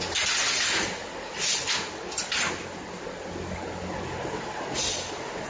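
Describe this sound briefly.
Steady barn ventilation-fan noise with a low hum, broken by several short, harsh, hissing bursts.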